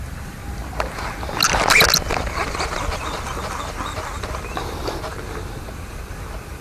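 Baitcasting rod and reel being handled: one short, loud burst of noise about one and a half seconds in, then the faint whir of the reel being wound in.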